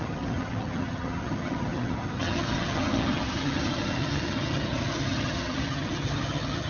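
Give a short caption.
A Claas self-propelled forage harvester runs at full work, chopping silage maize and blowing it through its spout into a trailer, with a tractor's engine running alongside. The machine noise is loud and steady.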